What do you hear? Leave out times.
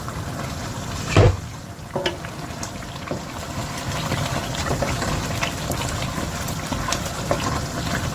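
Thick lamb sauce sizzling and bubbling in a pan while it is stirred with a wooden spoon.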